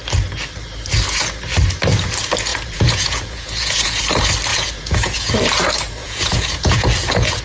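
Wooden spoon stirring coconut milk in a plastic bowl, with irregular light knocks and scrapes of the spoon against the bowl as red curry paste and coconut sugar are dissolved into it.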